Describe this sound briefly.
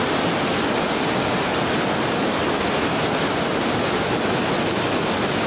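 Steady rushing of fast-flowing water, a river or burn running high after heavy rain, an even hiss with no change in level.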